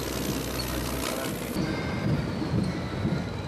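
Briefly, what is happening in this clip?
Heavy military missile-launcher vehicles, wheeled launcher trucks and tracked launchers, driving past close by: a steady, dense mechanical noise of big diesel engines and rolling running gear.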